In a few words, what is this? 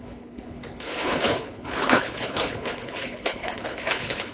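plastic bag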